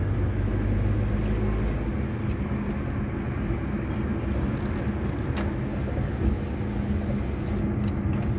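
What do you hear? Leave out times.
Cabin noise of a moving car.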